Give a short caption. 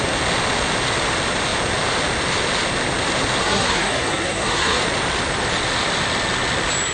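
Electric-powered RC glider heard from its onboard camera while climbing: a steady, thin high motor whine over loud rushing airflow.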